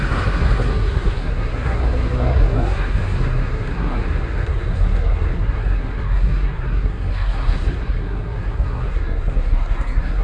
彰武路, Yangpu District - in the Street
University nearby streets, And from the sound of the crowd, Traffic Sound, Binaural recording, Zoom H6+ Soundman OKM II
Yangpu, Shanghai, China